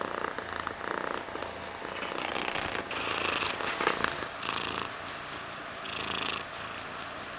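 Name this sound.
cat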